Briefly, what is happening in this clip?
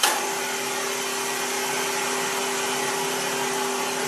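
Large horizontal band sawmill running, its blade sawing through a big timber block with a steady hiss. The sound changes abruptly a few times, and in the later part a steady motor hum comes through.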